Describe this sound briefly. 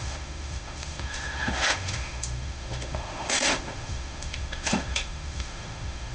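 Light clicks, taps and brushing as the projector's small plastic-and-metal iris assembly is handled and cleaned with a paintbrush.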